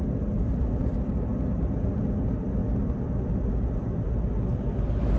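Loud, steady low rumbling noise, like a moving vehicle heard from inside, swelling briefly near the end.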